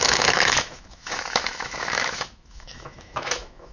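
A deck of tarot cards being shuffled by hand: a loud burst of shuffling in the first second, then a quieter stretch of shuffling for about another second, with a faint flick of cards near the end.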